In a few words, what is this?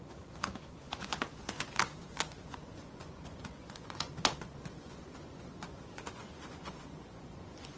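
cat toy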